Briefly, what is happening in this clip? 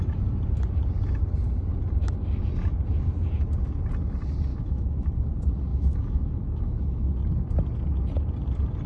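Steady low rumble of a vehicle driving along a paved road, engine and tyre noise heard from inside the cab.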